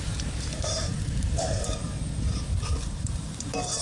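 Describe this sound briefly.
A spatula scraping fried onion, garlic and spices around a wok and lifting them out, over a faint sizzle of hot oil.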